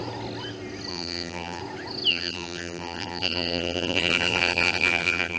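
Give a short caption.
Evening chorus of wild birds in the bush.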